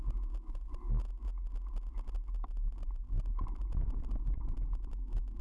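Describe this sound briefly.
Mountain bike ride on a bumpy dirt singletrack, heard through a bike- or helmet-mounted camera: a loud, continuous low rumble with constant irregular knocking and rattling as the camera jolts over the trail.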